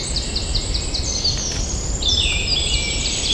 Unnamed Road, Šempas, Slovenia - Trnovo forest - Krnica Lokve
Birds singing in the forest.
Recorded with Sounddevices MixPre3 II and LOM Uši Pro.